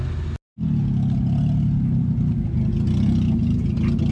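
Car engine and exhaust running with a steady low rumble. The sound cuts out completely for a moment about half a second in, then carries on.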